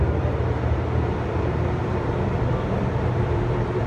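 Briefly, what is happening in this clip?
Steady loud hum of hydroelectric turbine-generator units running in the dam's powerhouse, with a constant low tone under a wash of machine noise.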